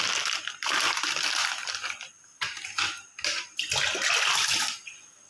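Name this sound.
running water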